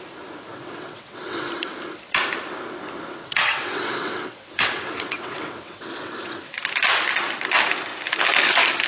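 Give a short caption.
Axe chopping into a fallen log.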